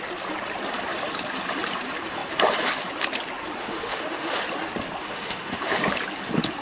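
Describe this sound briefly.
Shallow rocky stream trickling steadily, with water stirred by someone wading in it.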